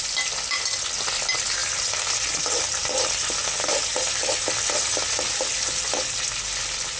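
Shallots, dried red chillies and curry leaves sizzling in hot coconut oil in a metal kadai, for the tempering of a curry. A steady frying hiss runs under short clicks and scrapes as a spoon stirs in the pan, busiest in the middle of the stretch.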